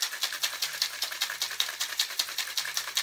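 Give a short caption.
Ice cubes rattling hard and fast inside a metal cocktail shaker, a rapid, even rattle from vigorous shaking to froth a whiskey sour with egg white.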